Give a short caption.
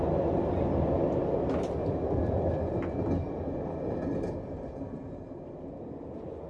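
Ride noise of a moving passenger carriage of the Yugoslav presidential Blue Train, heard from inside: a steady rumble of the wheels running on the rails, with a few faint clicks and rattles.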